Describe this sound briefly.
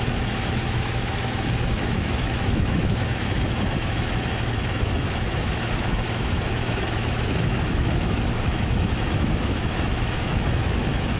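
Vintage motorcycle engine running steadily under way, mixed with loud wind rush on the microphone.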